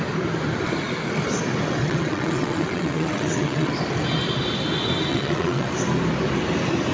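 Engine of a water-borehole drilling rig running steadily while drilling, a constant low mechanical hum.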